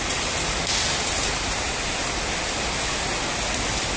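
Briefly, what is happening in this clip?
Stick (shielded metal arc) welding arc crackling and sizzling steadily as an electrode burns against an upright steel plate.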